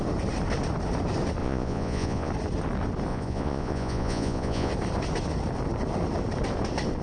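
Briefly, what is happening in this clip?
Gowthami Express passenger train running on the track: a steady running noise with the wheels clicking over the rail joints.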